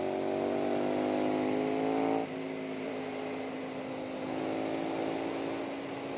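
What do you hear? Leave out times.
KTM 990 SMR supermoto's V-twin engine with a Leo Vince exhaust, heard on board with wind noise.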